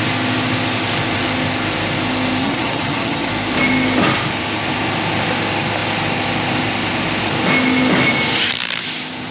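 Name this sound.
machinery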